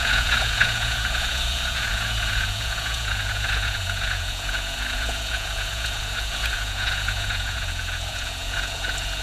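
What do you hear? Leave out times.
BMW R1200GS boxer-twin engine running at a steady riding pace, with tyre noise on a gravel track.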